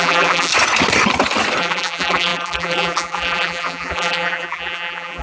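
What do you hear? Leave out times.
Mountain bike riding fast down rocky dirt singletrack: tyres rolling and crunching over dirt and stones, with many sharp knocks and rattles as the bike hits rocks and roots.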